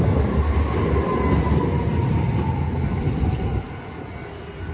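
Hiroden 3900-series "Green Liner" articulated tram running past close by: a loud rumble of wheels on rail with a motor whine falling in pitch. The rumble drops away sharply near the end. Strong wind buffets the microphone.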